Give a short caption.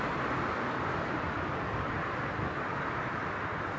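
Street traffic heard from a moving bicycle: a steady road hum.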